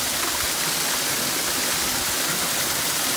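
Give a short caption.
Water from an artificial rock waterfall fountain splashing steadily down the rocks into a shallow pool.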